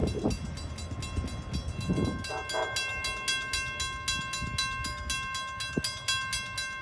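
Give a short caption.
Amtrak passenger train clattering past the grade crossing on the rails.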